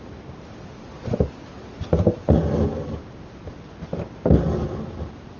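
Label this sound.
embroidery needle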